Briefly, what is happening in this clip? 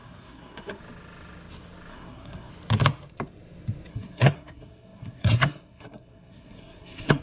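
Kitchen knife slicing a white onion on a plastic cutting board.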